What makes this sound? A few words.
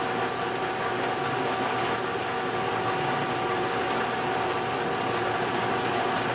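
metal lathe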